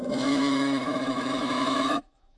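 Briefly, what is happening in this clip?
Wild boar calling.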